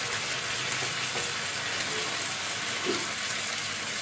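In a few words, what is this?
frying pan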